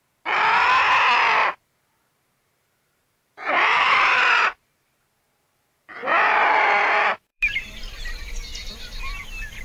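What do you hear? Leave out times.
Three short, loud animal calls, each cut off into dead silence.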